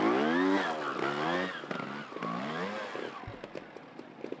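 Trials motorcycle engine blipped three times, each rev rising and falling in pitch, the first the loudest, before settling to a lower running sound.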